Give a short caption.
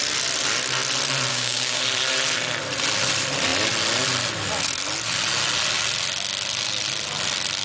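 Demolition derby compact cars' engines revving, their pitch rising and falling again and again as the cars push and ram in the mud, over the steady din of a large crowd.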